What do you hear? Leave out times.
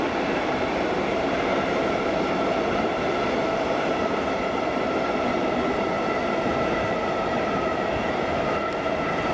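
Long freight train of tank-container and container wagons rolling steadily past, the wheels running loudly over the rails. Several steady high ringing tones sit over the running noise throughout.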